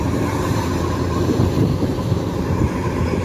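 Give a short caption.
Kubota DC-93 combine harvester's diesel engine running steadily under load as it cuts and threshes rice, a dense mechanical clatter and hum.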